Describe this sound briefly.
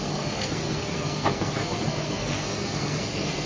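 Steady low mechanical hum, with a few sharp metal clicks and scrapes of steel spatulas on the rolled ice cream cold plate.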